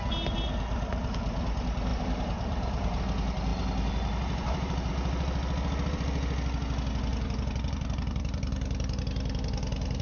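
Antique Harley-Davidson motorcycle's V-twin engine running loud and steady with a low, pulsing beat at idle, its firing picking up a little as the bike moves off.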